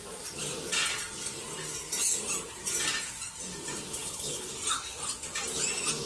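A crowded group of piglets grunting continuously, with short squeals and clicking clatter mixed in, the sharpest about one and a half and nearly two and a half seconds in.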